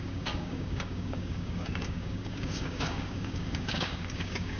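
A motor drones steadily and evenly, with scattered short clicks and knocks over it.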